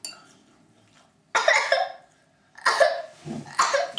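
Three sharp coughs, each sudden and short, about a second apart, beginning a little under halfway in.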